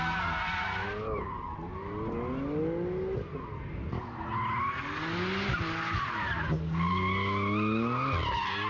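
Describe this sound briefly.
Drift car's engine revving hard, its pitch climbing and dropping over and over as it slides through a corner, with the tyres squealing throughout.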